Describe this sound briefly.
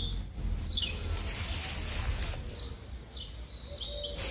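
Small birds chirping and singing on and off, in short, quick phrases.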